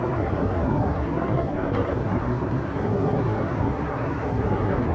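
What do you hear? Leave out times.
Wind buffeting the microphone of a moving vehicle, a steady rushing rumble mixed with the low noise of the vehicle on the road.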